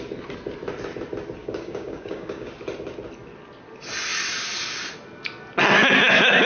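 A man's reactions to a disliked bite: a sharp hissing breath about three and a half seconds in, then a loud burst of laughter about five and a half seconds in.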